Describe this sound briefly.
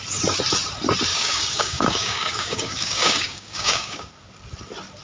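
Elephant grass stalks being cut and gathered by hand.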